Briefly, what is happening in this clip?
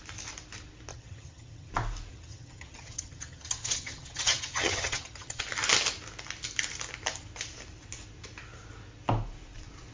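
Foil wrappers of hockey card packs crinkling and tearing as the packs are ripped open and the cards are handled, in irregular rustling bursts.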